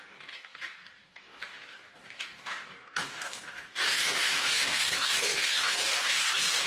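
120-grit sandpaper on a wooden block rubbed back and forth over the steel plate of an old Disston panel saw, sanding out scratches. A few light handling sounds come first; about three and a half seconds in, steady rapid sanding strokes begin and carry on.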